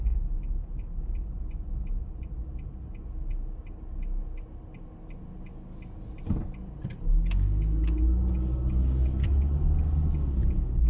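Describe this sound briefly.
Engine and road rumble heard inside a moving car.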